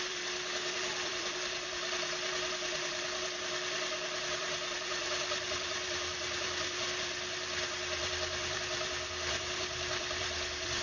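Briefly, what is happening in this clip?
Power drill running steadily, its bit grinding into the side of a glass bottle.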